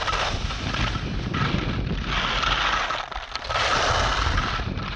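Skis scraping and carving over firm snow, a hiss that swells and fades with each of about four turns, over a steady low rumble of wind buffeting the camera's microphone.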